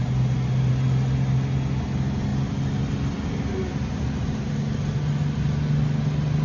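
Loaded lorry's diesel engine running steadily inside the cab as it drives along the highway. Its note steps up slightly in pitch about four and a half seconds in.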